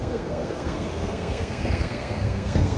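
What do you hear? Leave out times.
Wind rumbling on a phone's microphone as it is carried along outdoors: a steady low rumble with a light hiss above it.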